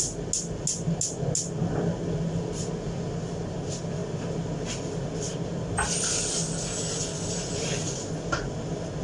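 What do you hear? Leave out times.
Chicken adobo cooking in a covered pan on a gas burner.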